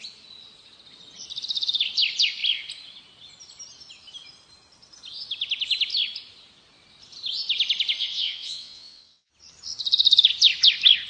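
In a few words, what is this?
bird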